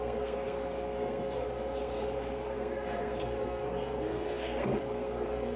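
Steady machine hum with several held tones, and one sharp knock about five seconds in.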